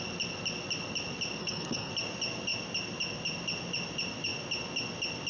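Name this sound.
gimbal motor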